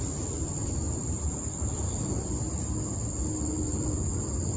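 Steady high-pitched insect chorus droning without a break, over a low rumble.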